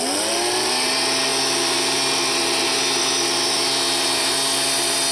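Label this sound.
leaf blower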